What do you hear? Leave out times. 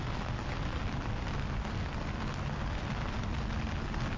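Steady rain falling on wet pavement, with scattered drop ticks over a constant low rumble.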